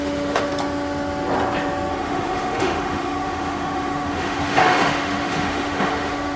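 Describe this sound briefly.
Scattered sharp clicks and metallic taps as clecos are set and the aluminium wing skin is handled. Under them runs a steady hum of several held tones.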